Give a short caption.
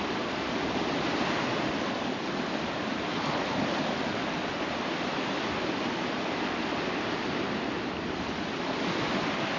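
Sea surf washing onto a beach.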